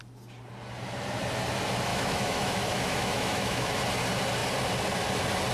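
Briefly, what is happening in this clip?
A few light clicks.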